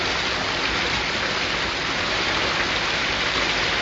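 Steady rain falling, heard as a soft, even hiss.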